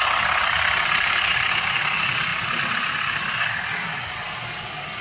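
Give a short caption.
A model diesel locomotive's DCC sound decoder playing a diesel engine sound through its small speaker as the model runs along its track.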